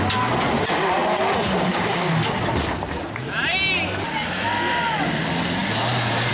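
Off-road 4x4 engines revving up and down as the vehicles crawl over rocky, dirt trial obstacles, with spectators talking and shouting throughout and a loud shout about three and a half seconds in.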